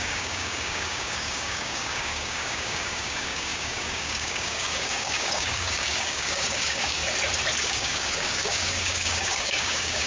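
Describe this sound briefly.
Water from a lava-rock volcano fountain pouring off a slate ledge in thin streams and splashing into the small pond below.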